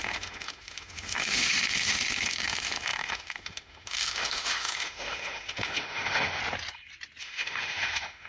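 Rustling and crackling noise coming in waves, with one sharp click about five and a half seconds in.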